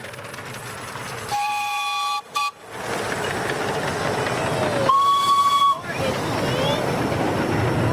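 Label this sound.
train whistle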